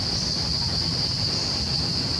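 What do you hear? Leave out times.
Insects droning steadily at one high pitch, with a few short chirps over the drone.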